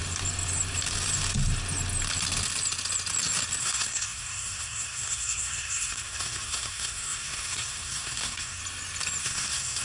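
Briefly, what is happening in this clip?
Sped-up time-lapse sounds of grouting subway tile: a grout float and a damp sponge scraping and squeaking over the tile, heard as quick high chirps, scrapes and ticks.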